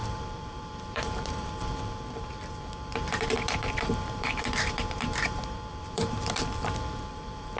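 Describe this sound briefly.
Metal spring clamps clicking and clacking as they are squeezed open and snapped onto glued leather pieces, with clamps and leather knocking on a wooden workbench. Scattered sharp clicks and knocks with short quiet gaps between them.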